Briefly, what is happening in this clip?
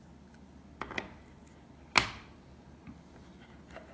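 Hard plastic NGC coin holders (slabs) being handled on a table: a couple of light clicks.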